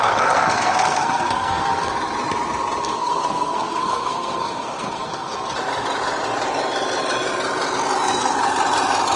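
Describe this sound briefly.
Diesel engine sound of a Class 33 model locomotive, played by its Loksound 5 DCC sound decoder (SWD sound) through a small bass-enhanced speaker while the model runs under power. It swells and fades as the model moves around the track, and shifts abruptly a few times.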